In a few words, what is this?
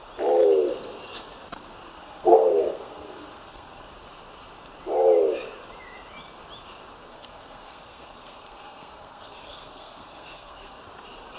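pigeon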